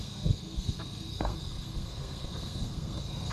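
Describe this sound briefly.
Rolling noise from riding a fat-tyre bike: a steady low rumble of wind and tyres, with scattered clicks and a steady high-pitched whine.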